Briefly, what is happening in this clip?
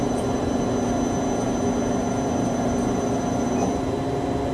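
Star SR-20 CNC Swiss-type lathe under power.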